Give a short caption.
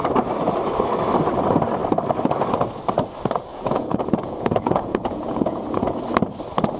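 Alpine slide sled running fast down its trough-shaped track: a steady rattling rumble scattered with many sharp clicks and knocks.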